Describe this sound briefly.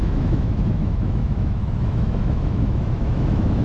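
Steady wind rush on the microphone over the low rumble of a car driving along a road.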